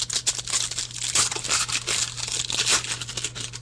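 A football trading-card pack's wrapper being torn open and crinkled by hand: a rapid, irregular run of crackles and rips.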